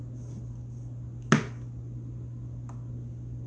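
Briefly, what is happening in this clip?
Light clicks and taps from hands adjusting paper cupcake liners in a metal muffin tin.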